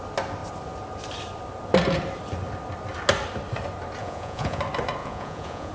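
A few sparse, separate knocks and taps, each with a short ring, spaced about a second or so apart; the loudest comes about one and a half seconds in.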